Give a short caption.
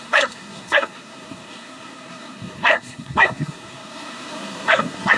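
A dog's high-pitched play barks while dogs wrestle: eight short, sharp barks, mostly in quick pairs, each rising and falling in pitch.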